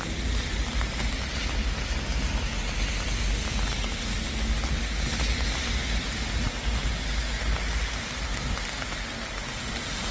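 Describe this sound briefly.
Steady rain with many drops ticking close by, over a constant low rumble.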